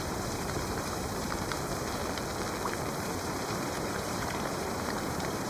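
Campfire burning with a faint steady hiss and small, scattered crackles.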